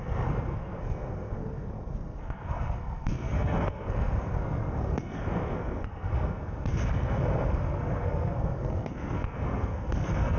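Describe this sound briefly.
Fireworks display: aerial shells bursting one after another at irregular intervals, sharp bangs over a continuous low rumble.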